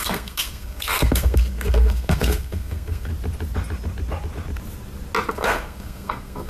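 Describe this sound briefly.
Plastic clicks, knocks and scraping from the hard plastic body of a Bissell Powerforce Bagless upright vacuum as it is handled, turned over and unscrewed during disassembly.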